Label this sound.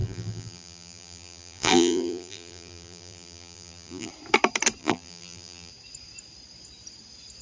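air rifle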